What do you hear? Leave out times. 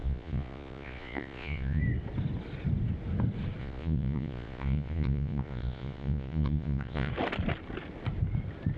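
Wind buffeting an action camera's microphone on a moving bicycle, rising and falling in gusts, with scattered rattles and knocks from the bike over a rough lane. A few short bird chirps come through briefly, about a quarter and again about half way through.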